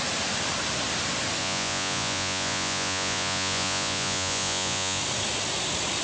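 Water rushing in a steady, even roar from a hydropower reservoir's open sluice gates during a flood release.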